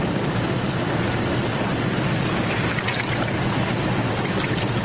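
Motor-driven earthquake shaking rig running with a steady low hum, shaking a steel skip of wet sand to simulate an earthquake.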